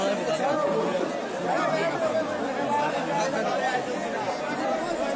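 Chatter of several men's voices talking at once, with no single clear speaker.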